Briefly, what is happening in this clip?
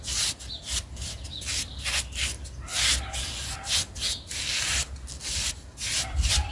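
Paintbrush bristles brushing waterproofing resin onto an unglazed terracotta pot.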